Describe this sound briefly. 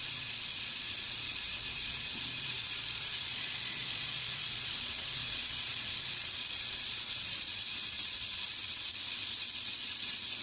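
Butter sizzling in a frying pan: a steady hiss with a few small pops.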